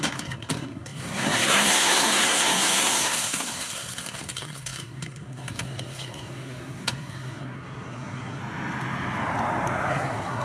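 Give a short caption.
Ice vending machine dispensing loose ice cubes nonstop: a steady motor hum under continuous clattering of cubes dropping into the metal chute.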